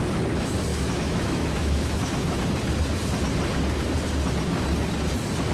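A freight train of tank cars passing close by at speed: a steady, loud rolling noise of steel wheels on the rails with a low rumble.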